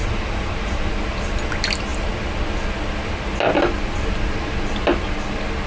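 Soy sauce pouring from a bottle into a ceramic bowl as a thin trickle with a few drips. A sharp knock about three and a half seconds in, the loudest sound, and a smaller knock about five seconds in.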